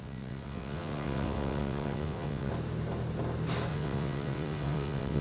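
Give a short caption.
Mitsubishi L300 van's engine running steadily, heard from inside the cab while driving.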